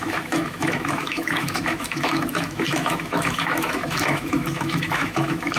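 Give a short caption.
Hand wire whisk beating a runny yogurt, oil and egg-white batter in a bowl: quick, irregular wet sloshing with ticks of the wires.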